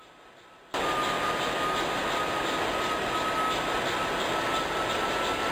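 Loud, steady machinery noise, like a ship's engine room, with a thin whine that rises slightly in pitch. It cuts in suddenly about a second in and stops abruptly near the end.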